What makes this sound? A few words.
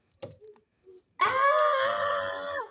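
child voice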